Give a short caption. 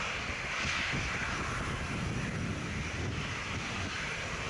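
Boeing 737-900ER's two CFM56-7B turbofan engines running at taxi power as the airliner taxis slowly toward the listener.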